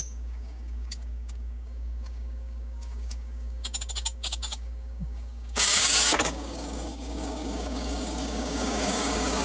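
Gas torch being lit: a few clicks and ticks, then a loud burst as the gas ignites about five and a half seconds in. This is followed by the steady hiss of the burning flame, which grows slightly louder near the end as the flame is adjusted.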